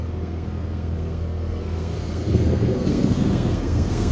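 WashWorld Razor Edge touch-free car wash spraying foam and water onto the car, heard from inside the cabin over a steady low hum. The spray gets louder a little past halfway through, with a fuller rumble and a brighter hiss.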